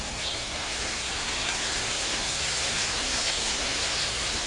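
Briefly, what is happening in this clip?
Outdoor nature ambience: a steady hiss with scattered short high bird chirps.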